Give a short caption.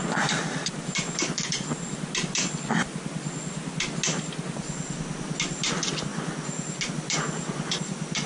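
Sharp, irregular metallic clicks, some in quick little clusters, from a torque wrench ratcheting and clicking off as bolts on a Honda B18C engine block are tightened to torque.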